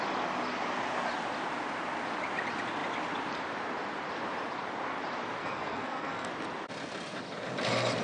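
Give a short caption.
Vintage electric trams running on street track: a steady rolling rumble mixed with road traffic.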